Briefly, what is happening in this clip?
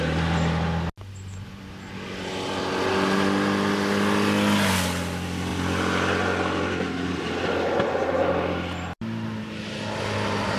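BMW R1100GS air-cooled flat-twin engine heard from the roadside as the motorcycle is ridden hard through bends: several separate passes, each cut off abruptly, the engine note rising and falling with throttle and gear changes.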